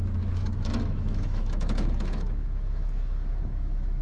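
Vehicle engine running with a steady low drone, heard from inside the cab. A quick run of sharp clicks and rattles comes in the first couple of seconds.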